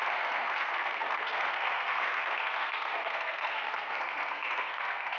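A roomful of people applauding with steady clapping, which slowly eases off toward the end.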